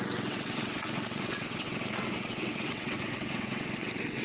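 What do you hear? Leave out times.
Small engine of a portable rail drilling machine running steadily under load while its twist drill bores through a mild steel plate.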